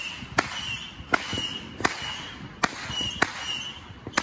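Fireworks going off: a steady series of sharp bangs, about one every 0.7 seconds.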